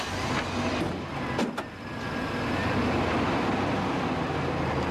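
Pickup truck engine running as the truck drives off, growing louder about halfway through and then holding steady. Two short knocks come about a half and one and a half seconds in.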